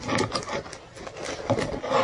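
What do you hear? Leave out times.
Handling noise as a stitched project is taken out of an embroidery hoop: a few sharp clicks and knocks.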